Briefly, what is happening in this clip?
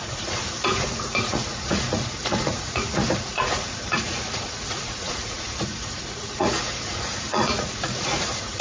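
Wooden spoon stirring and scraping clam adobo in a stainless steel pan, with many sharp knocks of the spoon against the pan over a steady sizzle of frying.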